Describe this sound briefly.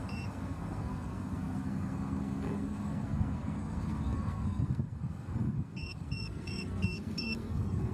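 F330 quadcopter's motors and propellers whirring in flight.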